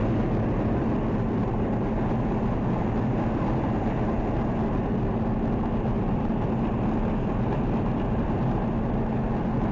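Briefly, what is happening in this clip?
Laverda M305 combine harvester running while cutting and threshing barley: a loud, constant drone of engine and threshing machinery that keeps an even pace throughout.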